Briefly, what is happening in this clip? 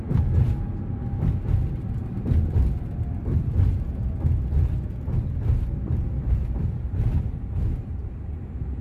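Cabin noise of a Toyota HiAce Premio shuttle van on the move: a steady low rumble of engine and tyres on the road.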